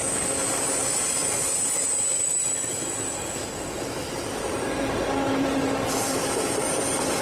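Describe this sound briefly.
Loaded auto-rack freight cars rolling past close by: a steady loud rumble and rattle of steel wheels on rail, with high-pitched wheel squeals coming and going several times.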